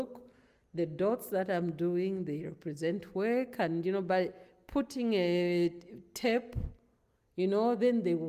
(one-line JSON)
{"title": "Wayi Wayi Gallery & Studio, Livingstone, Zambia - Agness Buya Yombwe describes “Musa Ceremony”...", "date": "2012-11-13 20:55:00", "description": "… a bit later inside Wayi Wayi Gallery, Agness describes “Mbusa Ceremony”, an arranged re-staging of Agness’ and Laurence Bemba wedding (ubwinga), at once performance and research. The event initiated the artist-couple as well as many invited guests into the secret teachings of Mbusa, it married traditional women’s craft to the realm of contemporary arts and opened new channels of communication between indigenous culture, Art, ritual, performance, teaching, and life.\nShe then goes on to talk about how indigenous culture inspires her as a contemporary artist, and refers to a recording from Binga, I had played to her earlier which left a picture in her head… (it’s the recording with Luyando and Janet at BaTonga Museum about women’s initation among the Tonga people; you can find it here on the map...)", "latitude": "-17.84", "longitude": "25.86", "altitude": "955", "timezone": "Africa/Lusaka"}